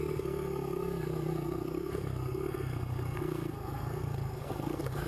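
Engine of a 2005 Honda CRF100 trail bike, a small air-cooled single-cylinder four-stroke, running at low revs with the engine note wavering up and down as the throttle is worked over rocky single track.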